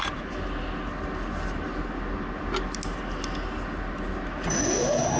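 A few light metallic clicks and ticks as a workholding clamp on the milling machine table is tightened, then about three-quarters of the way through a machine sound starts, a steady high whine with a hum that rises and falls in pitch.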